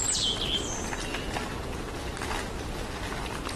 Soundscapes > Nature
Forest. Birds. Rain. Light rain
Birds, Forest, Rain